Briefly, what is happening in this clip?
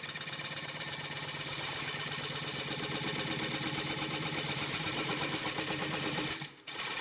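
Wood lathe running with a large jatoba (Brazilian cherry) blank spinning, while a bowl gouge cuts its edge and throws off shavings: a steady whir with a fine buzz.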